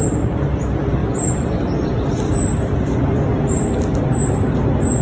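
Distant road traffic as a steady low rumble, with a small bird's short, very high chirps repeating about once or twice a second.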